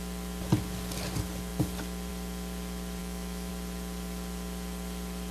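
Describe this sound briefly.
Steady electrical mains hum from the church sound system.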